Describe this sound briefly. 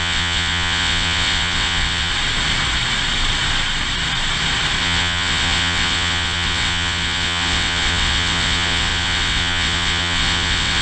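Single-engine Cessna in steady flight: the piston engine and propeller drone evenly under a constant rush of wind over a camera mounted on the outside of the fuselage.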